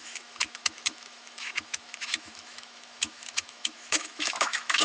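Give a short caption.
A metal scribe scratching along sheet metal as lines are traced around a sheet-metal pattern, with scattered clicks and taps of the metal being handled.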